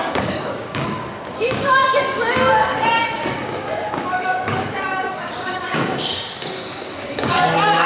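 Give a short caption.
A basketball bouncing on a hardwood gym floor during play, with short high-pitched sneaker squeaks and players' and spectators' voices, all echoing in a large gymnasium.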